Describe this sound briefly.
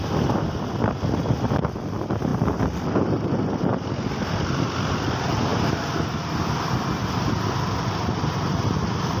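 Wind rushing and buffeting over the microphone of a moving motorcycle, over a steady bed of engine and road noise from city traffic.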